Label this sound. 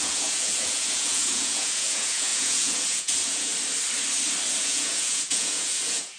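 spray gun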